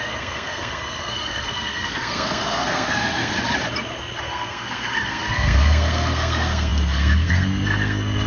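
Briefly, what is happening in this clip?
Remote-control toy car's electric motor whining as it is driven back and forth, with pitch glides as it speeds up and slows.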